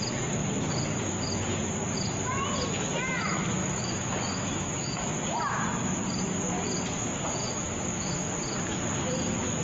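Insect chorus: a steady high-pitched buzz with a regular chirp repeating about twice a second. A few brief faint calls rise and fall near the middle.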